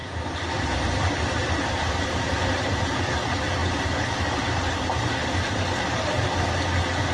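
Steady splashing of water falling from pipe outlets into fish tanks, the flow driven by a washing-machine drain pump used as an aerator.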